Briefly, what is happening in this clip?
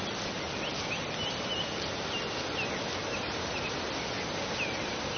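Outdoor ambience of scattered short bird chirps over a steady, high-pitched insect drone and an even hiss.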